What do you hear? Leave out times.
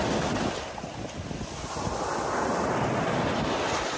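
Small ocean waves breaking at the shoreline and washing up over sand.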